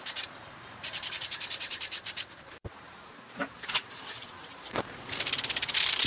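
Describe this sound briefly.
Aerosol spray can of flat black paint hissing: first in trains of quick pulses.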